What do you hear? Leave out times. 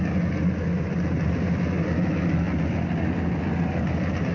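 Engine of a portable drum concrete mixer running steadily under load, with the drum turning on its ring gear.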